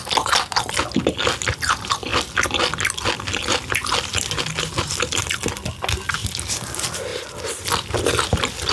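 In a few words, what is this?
chewing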